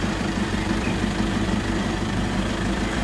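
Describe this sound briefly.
Vehicle engine idling steadily, a low, even hum.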